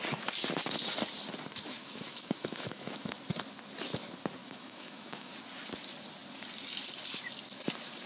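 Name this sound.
handling noise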